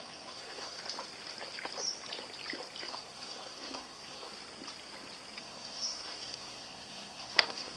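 Steady high-pitched insect chirring, with a couple of short chirps and scattered small ticks and taps. One sharper click about three quarters of the way through is the loudest sound, and a faint low hum comes in near the end.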